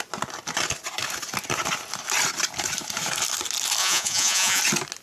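Plastic wrapper of a Bowman baseball card pack crinkling and tearing as it is opened by hand, with a sharp snap about a second in and the crinkling loudest near the end.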